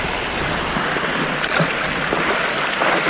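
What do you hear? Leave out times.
Steady rushing noise of wind and choppy water lapping at the shore.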